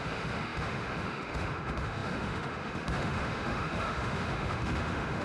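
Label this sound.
firecrackers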